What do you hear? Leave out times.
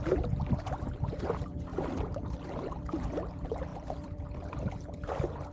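Water splashing and lapping against a kayak's hull in many small irregular strokes, over a steady faint hum.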